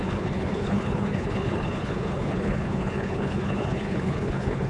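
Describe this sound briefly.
Steady engine drone with several low tones over a wash of noise.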